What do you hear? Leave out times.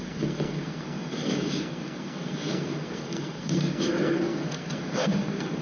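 A utility knife trimming the edges of strips glued to a wall: faint scraping with a few sharp clicks.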